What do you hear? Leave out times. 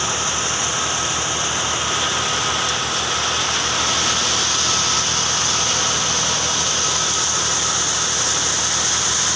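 Tractor-driven wheat thresher running steadily under the tractor's engine, its drum and fan turning with a constant high whine over the engine's drone.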